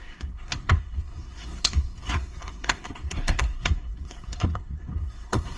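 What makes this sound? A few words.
handling noise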